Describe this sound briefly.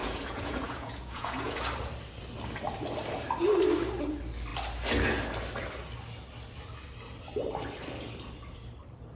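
Swimming-pool water sloshing and splashing softly around a swimming child.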